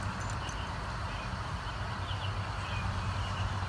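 Footsteps along a dirt path with a few faint bird chirps over a low steady rumble.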